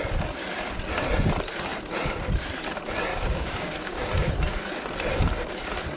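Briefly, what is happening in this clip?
Mountain bike ridden up a steep, rough dirt climb: tyre and trail noise with the bike rattling, and irregular low thumps of wind buffeting the camera microphone.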